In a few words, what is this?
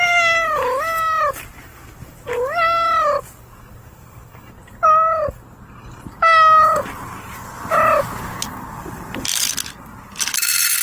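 cat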